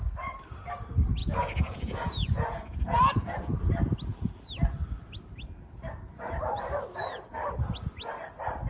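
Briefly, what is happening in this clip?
Shepherd's whistle commands to a working sheepdog.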